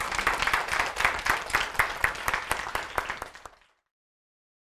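Audience applauding. The applause fades and cuts off about four seconds in.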